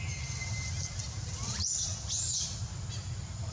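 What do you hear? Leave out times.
High-pitched animal calls.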